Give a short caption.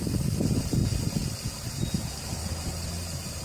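Casite EZ Connect aerosol tire sealant can discharging through its hose into the tire valve, giving a steady hiss as the foam and propellant fill the flat tire.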